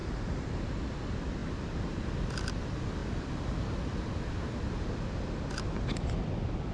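Mirrorless camera's mechanical shutter (Sony A7R III) firing in short bursts: three rapid clicks about two and a half seconds in, then two more quick bursts near the end. Under it, a steady low rumble of wind and surf.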